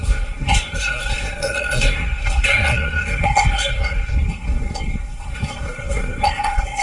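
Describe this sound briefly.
Cowbells on grazing cows' collars clanking irregularly as the cows move, several bells ringing at different pitches.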